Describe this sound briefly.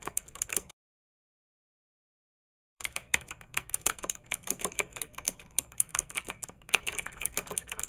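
Fast, continuous clicking and tapping like typing on a keyboard, with a steady faint hum underneath.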